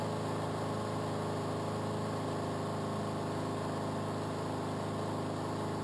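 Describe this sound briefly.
Single-engine propeller of an SD-1 Minisport microlight heard from inside the cockpit, going up to full power for takeoff.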